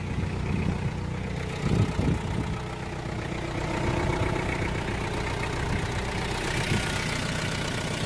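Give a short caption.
Hyundai Starex's 2.5-litre turbo diesel engine idling steadily, with diesel clatter.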